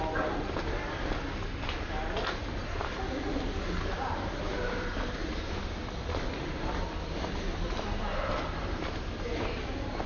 Ascolto il tuo cuore, città. I listen to your heart, city. Several chapters **SCROLL DOWN FOR ALL RECORDINGS** - “Posting postcards on May 1st at the time of covid19” Soundwalk
“Posting postcards on May 1st at the time of covid19” Soundwalk
Chapter LXII of Ascolto il tuo cuore, città. I listen to your heart, city.
Tuesday April 28th 2020. Walking to outdoor market and posting postcard, San Salvario district, fifty two days after emergency disposition due to the epidemic of COVID19.
Start at 11:23 a.m. end at h. 11:50 a.m. duration of recording 27’17”
The entire path is associated with a synchronized GPS track recorded in the (kml, gpx, kmz) files downloadable here: